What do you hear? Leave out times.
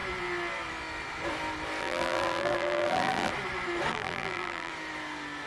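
Ferrari 333SP's 4.0-litre naturally aspirated V12, heard from on board at racing speed. The pitch climbs as the car accelerates and drops sharply at each gear change, several times over.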